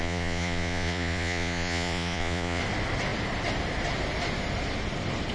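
Steady low rumble and hiss of street traffic, with faint regular ticks throughout.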